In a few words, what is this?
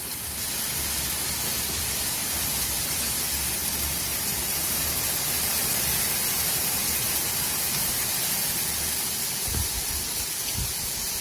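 hail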